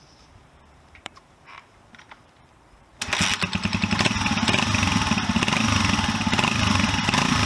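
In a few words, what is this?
motorcycle engine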